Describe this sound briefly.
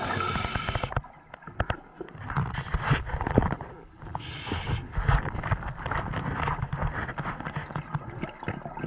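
Scuba diver breathing through a regulator underwater.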